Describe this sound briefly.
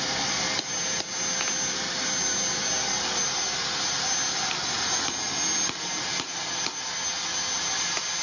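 Repeated, irregular hand-hammer blows on metal at an anvil, striking a blade set across red-hot rebar.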